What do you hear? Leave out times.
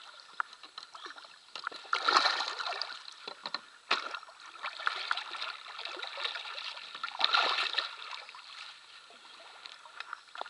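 A hooked wels catfish thrashing at the surface beside an inflatable float tube as it is played and landed. The water splashes and sloshes in irregular bursts.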